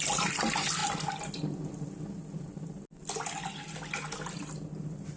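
Liquid poured from a cup into a saucepan of milk, splashing, in two pours. The first is the louder; the second starts after a brief break just after two and a half seconds in.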